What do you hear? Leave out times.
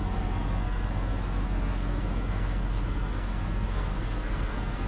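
Semi truck's diesel engine idling steadily with a deep, even rumble.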